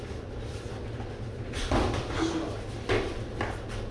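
Kickboxing sparring: a few sharp thuds of gloved punches or kicks landing, the loudest about two seconds in and two more a second or so later, over a steady low background hum.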